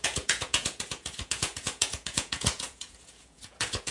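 A deck of oracle cards being hand-shuffled overhand: fast, crisp clicking of cards slapping together. It pauses briefly a little after two and a half seconds in, then starts again.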